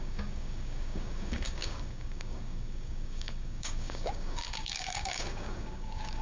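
Plastic prescription pill bottle being handled and opened: a few small clicks, a sharp snap of the cap about three and a half seconds in, then a brief clatter of small hard items, like pills rattling, about a second later.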